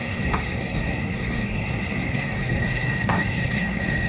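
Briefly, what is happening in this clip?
Night chorus of crickets and other insects.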